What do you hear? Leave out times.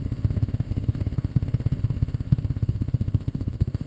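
2001 Royal Enfield Bullet 500's single-cylinder engine running with an even, pulsing beat, mostly at idle.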